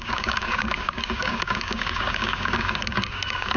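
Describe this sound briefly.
Motorcycle ride in rain.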